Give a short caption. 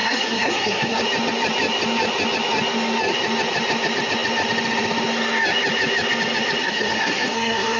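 Bosch bench drill press running and boring holes into a wooden board, a steady motor hum under the noise of the bit cutting the wood.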